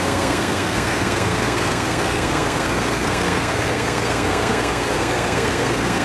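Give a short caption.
Automatic car wash tunnel: water spray hissing over a car against a steady machine hum.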